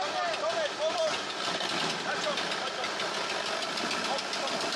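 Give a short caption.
Off-road 4x4 engine revving hard as it drives through mud, its pitch rising and falling in two loud surges.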